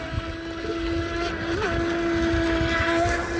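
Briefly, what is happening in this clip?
Small electric motor of an HJ808 RC speed boat whining as it drives across the water.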